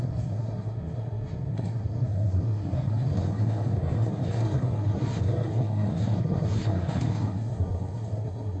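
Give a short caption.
Tram pulling away from a stop.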